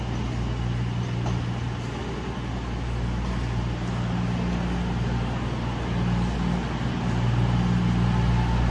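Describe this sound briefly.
CrossCountry Class 221 Voyager's underfloor diesel engines running with a steady low hum. They grow steadily louder as the train moves in close alongside.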